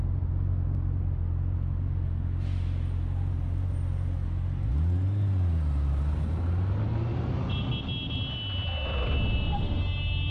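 Motorcycle engine running at low revs in city traffic, heard from the rider's seat, with a short rev rising and falling about five seconds in. A long high-pitched steady tone sounds for about three seconds near the end.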